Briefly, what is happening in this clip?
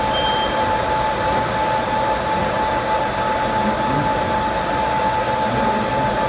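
Hot-air blower of a WDS-750 BGA rework station running steadily while it heats a circuit board: a constant whoosh of air with a steady mid-pitched whine.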